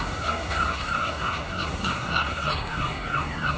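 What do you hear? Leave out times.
A flock of gulls calling: a fast, steady run of short, repeated yelping calls, several birds at once, with wind rumbling on the microphone.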